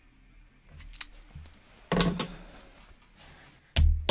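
Light metallic clinks of hand tools being handled, with one sharp knock about two seconds in. Near the end a mallet starts striking, two quick blows, as it hammers the aluminum nose-rib flange down over a wooden form block.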